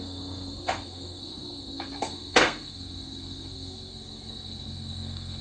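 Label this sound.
insects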